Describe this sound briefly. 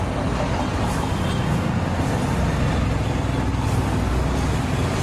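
A steady low rumble of background noise runs evenly, with no distinct single event standing out.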